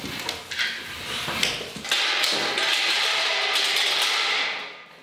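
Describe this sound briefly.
Knocks and thuds of wooden banquet-table sections being pulled apart and set down.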